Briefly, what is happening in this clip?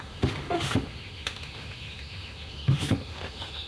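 Scattered knocks and clunks of camping gear being handled and packed up.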